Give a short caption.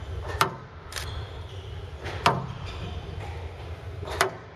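Squash rally.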